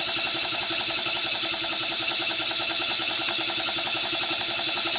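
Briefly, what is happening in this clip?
Gas-fired 1-inch-scale Minnie live-steam traction engine running steadily: a fast, even beat of the engine over a continuous hiss of steam and gas burner.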